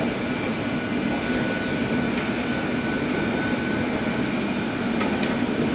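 London Underground S8 Stock train running, heard from inside the carriage: a steady rumble of wheels on the track with a faint, steady high tone above it and a few faint ticks.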